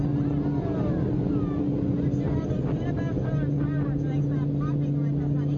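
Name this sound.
motorboat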